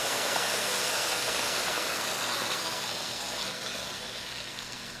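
Dark beer poured into a hot stainless steel sauté pan of browned ribs, hissing and sizzling as it hits the pan to start a braise. The sizzle holds steady, then dies down over the last couple of seconds.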